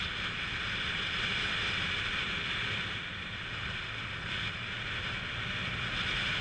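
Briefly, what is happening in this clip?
Fairly faint, steady rush of wind and road noise from riding a Yamaha 125cc scooter, with a low rumble underneath; it swells and eases a little as the speed changes.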